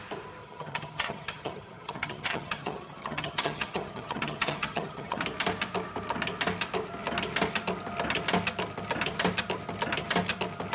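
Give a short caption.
Heuer DM5L double-blow cold header running, its tooling clattering in a rapid, even rhythm over a steady hum.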